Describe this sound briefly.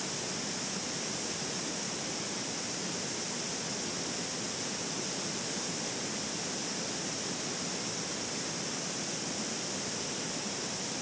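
Steady, even rush of river water running over rocks below a waterfall.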